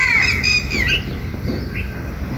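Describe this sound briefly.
Bird calls.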